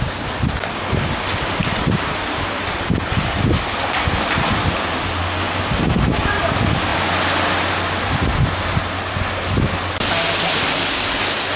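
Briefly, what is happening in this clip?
Outdoor ambience of wind gusting on the microphone over a steady hiss, with indistinct voices in the background.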